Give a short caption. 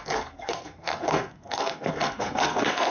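Scissors cutting open a gold metallic foil bubble mailer: a quick, uneven run of many short snips.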